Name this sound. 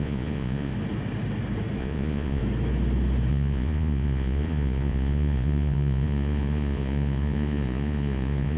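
van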